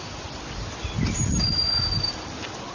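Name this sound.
songbird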